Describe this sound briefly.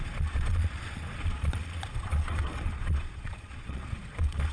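Mountain bike ridden fast down a dirt trail, heard from a helmet camera: a steady low rumble of wind on the microphone and tyres on dirt, broken by frequent knocks and rattles as the bike hits bumps.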